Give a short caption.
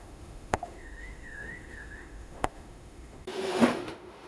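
A hammer striking a nail into wooden boards, four sharp knocks spaced unevenly, with a warbling whistle between them.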